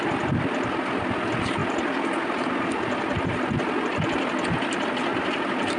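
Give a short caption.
A steady background hum with scattered soft thumps and faint squelches, made as hands squeeze a lemon and mix rice with curry gravy on a steel plate.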